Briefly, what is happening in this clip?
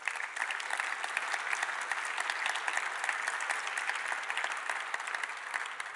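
Audience applauding.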